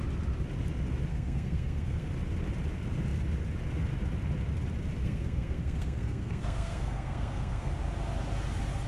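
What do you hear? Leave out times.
Heavy truck driving at motorway speed, heard from inside the cab: a steady low rumble of engine and tyres.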